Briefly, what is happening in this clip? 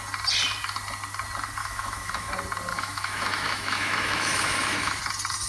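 Rope hoist lifting a bucket of dug earth out of a well pit: the hoisting gear clicks rapidly and evenly over a low steady hum.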